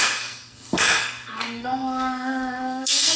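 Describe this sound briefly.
Sharp knocks from indoor floor hockey on a hardwood floor.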